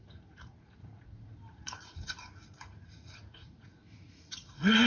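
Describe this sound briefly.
A woman's wordless pained groans and moans at the burn of a hot and spicy Jamaican patty.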